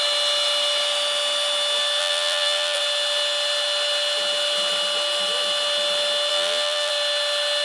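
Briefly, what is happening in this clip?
The router spindle of a homebuilt CNC mill runs with a steady high-pitched whine while its small bit cuts hexagonal pockets in florist foam.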